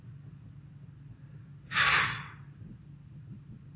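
A single short breathy exhale, like a sigh, about two seconds in, set in otherwise quiet room tone.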